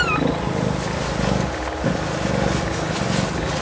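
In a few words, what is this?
cat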